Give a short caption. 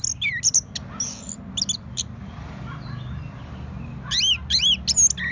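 Orange-headed thrush singing.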